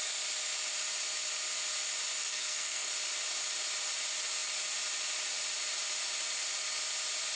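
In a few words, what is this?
angle grinder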